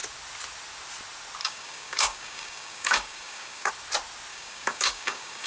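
Clear slime mixed with crumbled red eyeshadow being squeezed and pulled by hand, giving irregular sharp sticky clicks and pops, about ten in six seconds, the loudest a little over two seconds in.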